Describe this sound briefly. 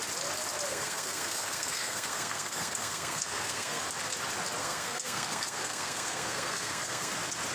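Heavy rain pouring down steadily in a dense, unbroken hiss, with a few sharp ticks of drops striking.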